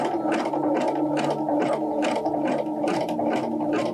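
Electric domestic sewing machine stitching a zigzag satin-stitch test line on scrap fabric, running steadily with a regular beat of about four needle strokes a second.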